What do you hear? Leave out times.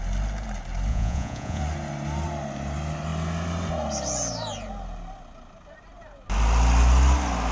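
Light truck's engine revving up and easing off again and again as the loaded truck, bogged down in deep mud, strains to pull free.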